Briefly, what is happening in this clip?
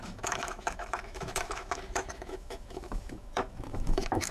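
Ryobi cordless drill driving screws into a wooden dash panel.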